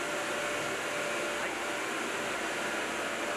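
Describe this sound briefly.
Steady machinery and ventilation noise from sake-brewery rice-processing equipment.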